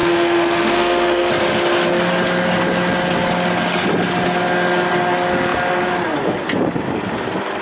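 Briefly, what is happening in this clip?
Rubbish truck running.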